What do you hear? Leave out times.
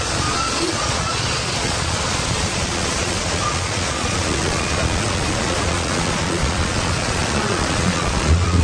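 Steady rushing of water from the rainforest scene's water effects, heard from the ride boat.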